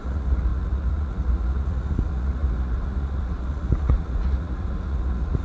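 Steady low rumble of a ship's engine-room machinery running, heard inside the engine control room, with a couple of faint clicks.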